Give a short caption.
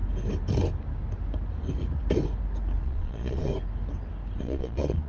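Tracker knife blade shaving curls off a stick of fatwood for kindling.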